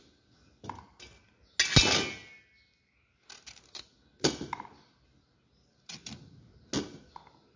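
Knife clicks trimming green bananas and the cut bananas dropping into a stainless-steel basin of water: a series of separate knocks and splashes, the loudest about one and a half seconds in with a short metallic ring.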